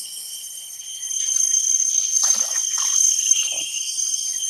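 Steady high-pitched drone of insects, several constant shrill tones held together, with a few faint short sounds in the middle.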